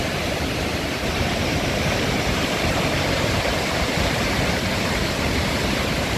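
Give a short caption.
Steady low rush of heavy ocean surf and wind.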